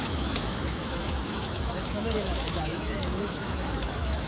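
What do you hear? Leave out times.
Wind buffeting the phone's microphone in a steady breeze, with the babble of passers-by underneath.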